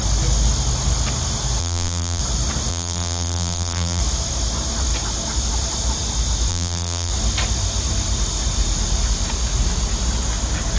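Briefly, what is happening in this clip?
Steady, high-pitched chorus of insects over a low rumble, with a few faint clicks.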